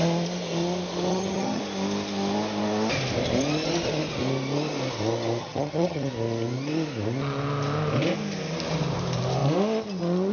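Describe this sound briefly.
Mk2 Ford Escort rally cars driven hard on gravel, engines revving with the pitch climbing and dropping sharply at each gear change and lift, in several separate passes.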